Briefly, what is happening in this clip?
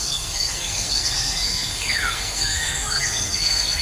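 Outdoor ambience of several birds calling: repeated high trills and short falling whistles, over a steady high-pitched hum.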